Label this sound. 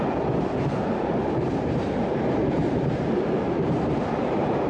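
freight train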